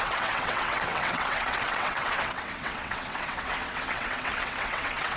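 An audience applauding faintly, the clapping easing off about halfway through.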